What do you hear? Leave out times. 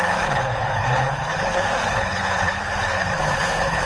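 Quadcopter drone's electric motors and propellers, picked up close by the camera on the drone.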